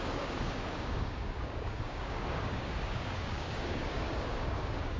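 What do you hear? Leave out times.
Ocean surf washing in over a rocky reef shoreline, swelling and easing several times, with wind buffeting the microphone as a steady low rumble.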